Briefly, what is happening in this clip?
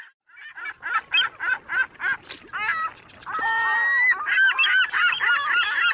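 Geese honking over and over, many short calls in quick succession.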